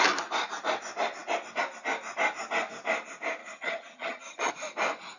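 A boy panting rapidly and hard right up against the microphone, an even rhythm of about five breaths a second.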